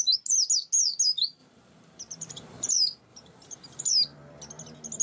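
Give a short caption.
A white-eye (pleci) in high breeding excitement singing.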